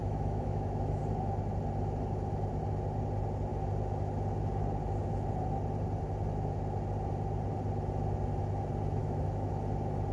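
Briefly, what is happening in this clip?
A steady low mechanical hum and rumble that does not change throughout.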